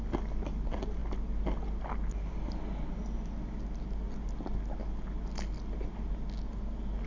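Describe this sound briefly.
Close-miked eating of crunchy fried chicken drumstick and noodles: irregular crisp crunches and chewing mouth sounds, over a steady low hum.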